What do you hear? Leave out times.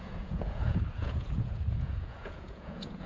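Mountain bike descending a dirt singletrack: wind rushing over the camera microphone, with the tyres rolling over loose stones and dry leaves and the bike rattling over bumps.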